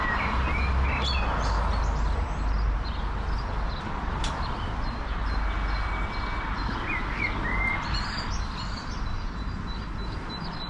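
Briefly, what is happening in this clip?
Outdoor ambience: a few small birds chirping briefly here and there over a steady background hum.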